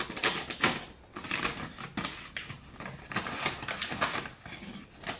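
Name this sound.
paper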